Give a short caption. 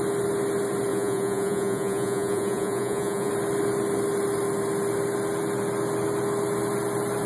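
A light airplane's engine and propeller droning steadily inside the cabin in flight, with one strong steady tone over the noise.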